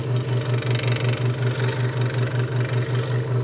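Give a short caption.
Hegner Multicut 2S scroll saw running steadily while cutting letters in thin wood: a steady low hum with a rapid, even pulse from the blade stroking up and down.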